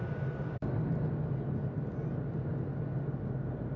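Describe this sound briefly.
Steady cabin noise inside a Boeing 737-700 in flight: the drone of its CFM56-7B turbofan engines and the rush of air over the fuselage, with a low hum and a thin steady whine.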